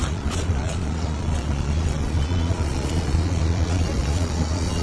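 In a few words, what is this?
traffic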